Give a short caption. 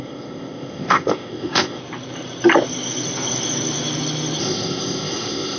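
A few sharp clicks and knocks of soldering tools being handled.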